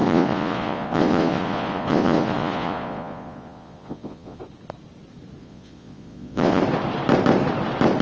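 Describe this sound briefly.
AR-15 rifle fired in quick double shots.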